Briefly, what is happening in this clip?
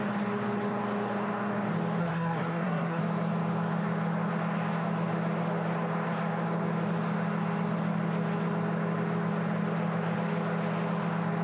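Steady machine hum made of several held tones.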